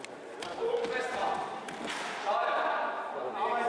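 Shouting voices of coaches and spectators ringing in a large sports hall, with a few sharp knocks and thuds in the first two seconds as the wrestlers grapple and go down onto the mat.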